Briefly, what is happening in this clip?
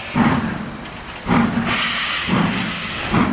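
LMS Stanier Black 5 4-6-0 steam locomotive working a train away from a standstill.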